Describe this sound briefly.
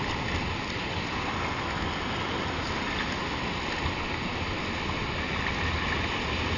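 River water swishing around a whitewater kayak as it is paddled, with a few light knocks.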